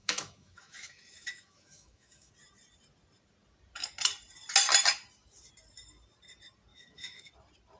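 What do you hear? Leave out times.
Small fluted metal tartlet tins clinking as they are handled and set down on a stone counter.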